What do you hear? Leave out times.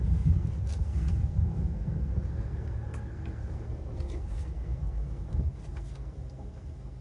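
Mazda all-wheel-drive car driving on a rough road: a steady low rumble, with a few sharp knocks and clunks from bumps.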